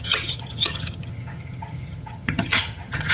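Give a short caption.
Packaging of a Samsung SmartThings Station being opened by hand: irregular bouts of tearing, rustling and scraping with a few sharp clicks, over a faint steady hum.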